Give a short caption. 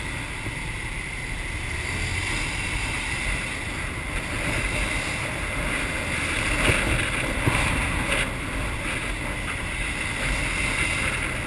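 Motorbike riding in traffic: wind buffeting the action camera's microphone over the low running of the bike's engine and the surrounding scooters and cars.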